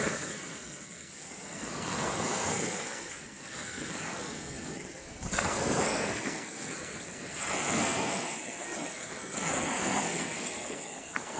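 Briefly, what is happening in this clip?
Sea waves washing onto a beach at night.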